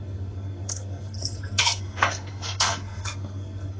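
Several short, sharp clicks and taps of a spoon and lid against a mixer-grinder jar, over a faint steady low hum.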